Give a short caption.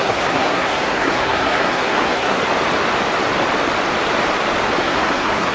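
Amidagataki, a waterfall about 60 m high, pouring into its plunge pool: a loud, steady rush of falling water.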